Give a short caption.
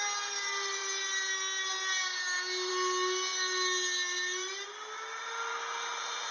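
Dremel rotary tool running with a pointed bit against the edges of the pockets in a steel blade, chamfering them: a steady high whine.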